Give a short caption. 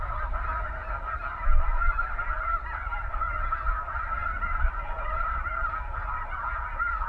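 A large flock of snow geese calling overhead: a dense, continuous chorus of high honks, with wind rumbling on the microphone.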